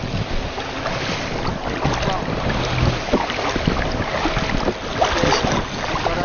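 Water sloshing and splashing irregularly around a person's legs as he wades through shallow lake water, with wind on the microphone.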